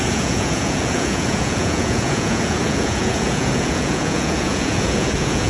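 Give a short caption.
Mountain river water rushing, a loud steady noise of fast-flowing water.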